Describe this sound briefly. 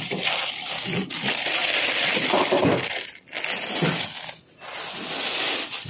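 Thin plastic bag crinkling and rustling as a bag of vegetable soup is untied and squeezed out, with the soup splashing into an aluminium bowl.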